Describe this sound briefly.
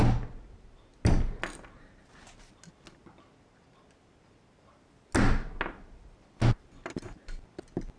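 Irregular sharp clicks and knocks of plastic LEGO pieces handled with steel tweezers on a hard tabletop: pieces set down, tapped and pressed together. There are about two dozen, scattered unevenly with short quiet gaps between them.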